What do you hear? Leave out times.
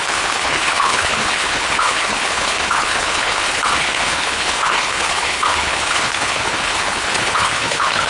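Steady rain hissing.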